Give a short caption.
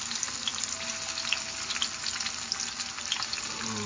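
Flour-and-cornmeal-coated fish fillets frying in hot oil in a cast-iron pan: a steady, dense sizzle full of small crackling pops.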